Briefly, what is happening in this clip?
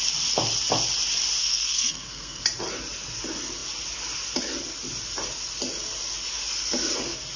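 Freshly added chopped onions sizzling in hot oil in a metal karahi, with a metal spoon scraping and clicking against the pan as they are stirred.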